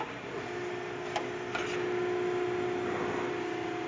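Multimeter continuity beeper sounding one steady low tone, starting about half a second in, as the probes bridge the safety relay's S11–S12 terminals: the contact is closed. A few light clicks of the probes come in the first two seconds.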